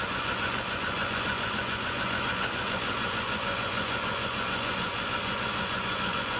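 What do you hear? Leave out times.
2004 BMW 325xi's 2.5-litre inline-six engine running steadily, with an even low pulse, while a compression gauge on cylinder four builds pressure.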